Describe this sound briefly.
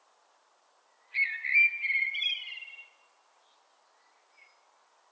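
Common blackbird singing.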